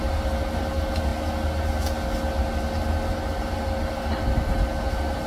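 Steady electric machine hum with a low rumble and a few constant tones, unchanging throughout.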